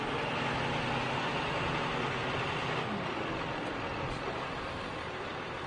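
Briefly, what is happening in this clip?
New Holland tractor engine working its front loader, running steadily and pulling harder in two spells as it lifts and carries soil, over continuous machinery noise.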